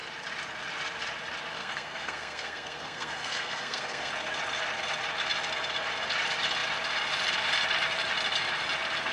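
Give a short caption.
Case IH Puma 210 tractor's six-cylinder diesel engine working under load, with the rattle of the Kuhn seed drill it is pulling. The sound grows steadily louder as the tractor approaches.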